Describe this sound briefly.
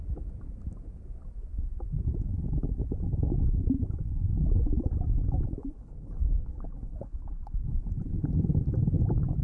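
Muffled underwater rumble from a submerged action camera while snorkelling.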